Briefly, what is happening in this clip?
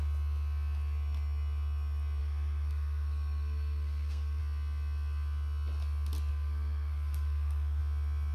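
Handheld heat press giving a loud, steady low electrical hum while it presses, with a few faint clicks.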